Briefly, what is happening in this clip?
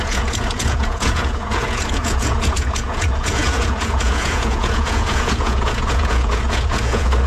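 Electric drain-cleaning machine running steadily, its spinning cable fed into an open cast iron drain pipe to clear a clogged line.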